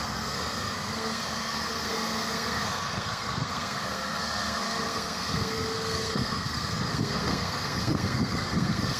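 Hyundai hydraulic excavator's diesel engine running steadily under load as the arm and bucket dig, with a faint hydraulic whine coming and going. Wind rumbles on the microphone.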